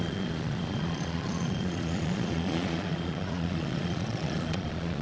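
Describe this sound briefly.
Steady hum of town street traffic, cars and scooters running, with no single vehicle standing out.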